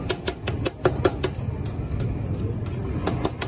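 Metal spatula clinking and scraping against a large round steel cooking pan while stirring a tomato gravy: a quick run of sharp clicks early on, then a few more about one and a half and three seconds in, over a steady low rumble of street noise.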